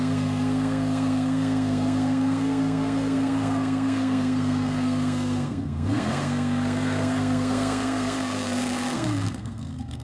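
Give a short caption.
Mud truck engine held at high revs while its tyres spin in deep mud. The revs drop and climb back a few times.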